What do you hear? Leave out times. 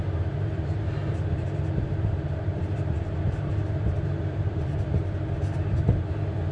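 Pen writing on paper: faint scratching strokes of handwriting, over a steady low hum in the background.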